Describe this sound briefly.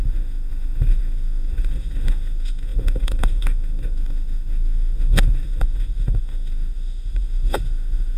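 VW T3 Syncro van crawling over a rough forest track, heard from inside the cab: a steady low engine and drivetrain rumble with body knocks and rattles over the bumps.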